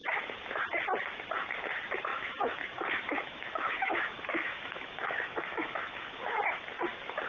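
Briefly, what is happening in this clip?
Puppies suckling at their mother's teats.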